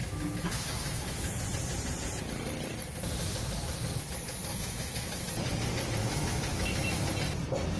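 A machine running steadily with a hiss. The sound changes abruptly about a half, three, and five and a half seconds in.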